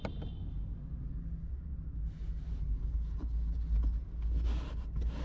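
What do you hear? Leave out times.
Toyota Corolla idling, a steady low rumble heard from inside the cabin.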